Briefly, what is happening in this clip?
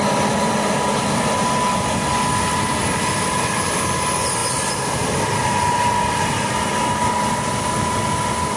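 Fendt 9T combine harvester at work cutting wheat.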